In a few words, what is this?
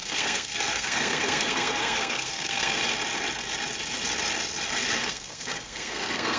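torch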